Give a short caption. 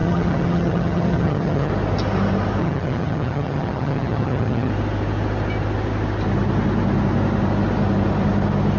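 Hydraulic press power unit (electric motor and pump) running with a steady hum.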